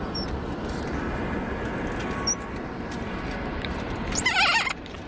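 Steady road and wind noise inside a car travelling at highway speed. A brief wavering high-pitched sound cuts in about four seconds in.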